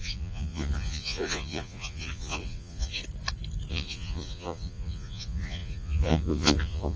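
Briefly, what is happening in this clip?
Macaque biting and chewing on a small milk carton.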